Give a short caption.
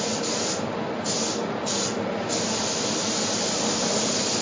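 Compressed-air paint spray gun with a gravity-feed cup, hissing steadily as it sprays paint onto a car's body panels.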